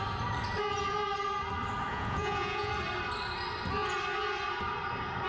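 Basketball game in a gym: a ball dribbled on the wooden floor, under a run of long, horn-like pitched tones that start one after another about every second and a half.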